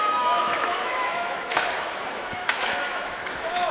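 Ice hockey play on an indoor rink: a steady hiss of skates on the ice with two sharp clacks of stick on puck about a second apart near the middle.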